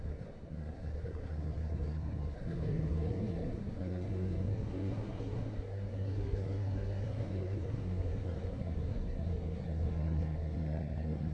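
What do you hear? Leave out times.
Suzuki GSX-R1000 K7's inline-four engine being ridden.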